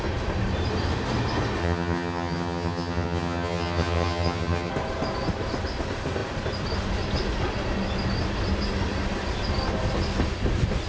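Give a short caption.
Loaded coal cars rolling past at steady speed: continuous rumble of steel wheels on rail with clickety-clack, and wheel squeal on the curve that comes and goes.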